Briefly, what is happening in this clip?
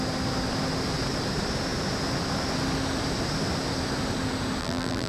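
E-flite Timber RC plane's electric motor and propeller running in flight, recorded from a camera mounted under the fuselage.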